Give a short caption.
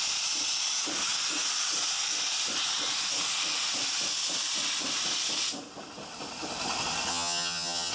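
GWR steam railmotor No.93 venting steam in a loud, steady hiss.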